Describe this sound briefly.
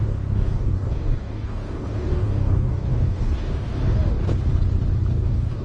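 Wind buffeting the microphone of a moving camera, mixed with the rolling rumble of inline skate wheels on rough, cracked concrete. The sound is a steady low rumble that swells and dips unevenly.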